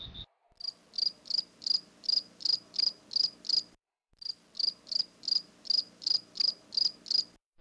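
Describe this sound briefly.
Insects chirping.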